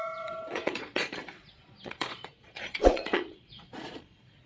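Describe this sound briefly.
Metal tools and parts knocking and clinking during hand work on a motorcycle disc brake.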